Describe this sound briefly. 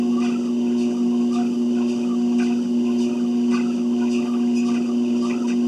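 Electric treadmill running at a steady speed: a constant low hum from its motor, with faint, irregular footfalls on the moving belt.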